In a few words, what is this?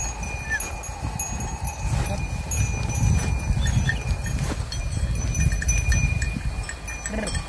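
goat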